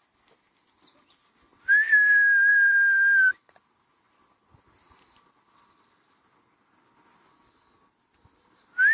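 Two long whistle blasts, each held at one steady high pitch for about a second and a half after a brief upward flick at the start, several seconds apart: a whistled recall signal to hunting dogs.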